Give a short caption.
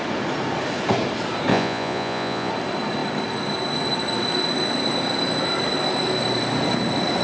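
Passenger train coaches rolling slowly past alongside the platform, a steady rumble with wheels clicking in pairs over rail joints.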